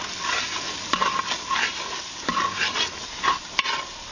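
Metal spatula stirring and scraping onions and spices frying in hot oil in a large metal pan: steady sizzling, with swishing scrapes and a few sharp clinks of the spatula against the pan.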